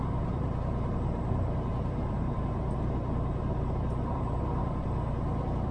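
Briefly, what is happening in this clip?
Semi truck driving at a steady speed: a constant low engine drone with road and tyre noise, heard from inside the cab.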